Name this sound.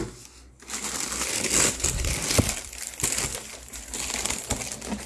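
tissue paper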